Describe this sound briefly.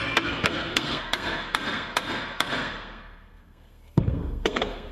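Steel sprocket being knocked along the shaft over its key.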